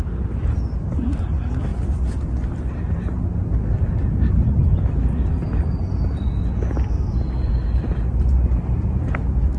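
Outdoor ambience: a steady low rumble of wind on the microphone, with faint footsteps of someone walking on pavement.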